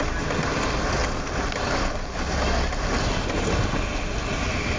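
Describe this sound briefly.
Car moving slowly along a flooded street, heard from inside the cabin: a steady low rumble of engine and tyres running through standing water.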